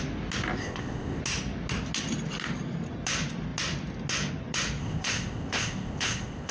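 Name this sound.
hammer on anvil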